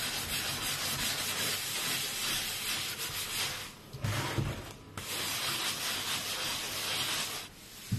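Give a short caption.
Scrub Daddy sponge scrubbing The Pink Stuff abrasive paste across a glass-ceramic hob.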